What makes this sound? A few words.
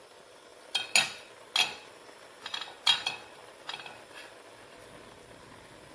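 pot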